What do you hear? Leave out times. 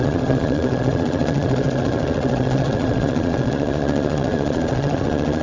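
Domestic electric sewing machine stitching continuously at a steady speed, with a constant high whine.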